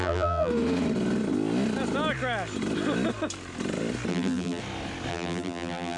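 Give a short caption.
KTM two-stroke dirt bike engine revving up and down again and again as the bike is ridden.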